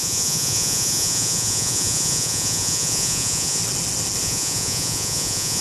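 Self-timer (delay action) of a Kodak Retina IIIc's leaf shutter running down with a steady high buzz. It has been cleaned in naphtha and lubricated with graphite powder, and it runs smoothly and evenly.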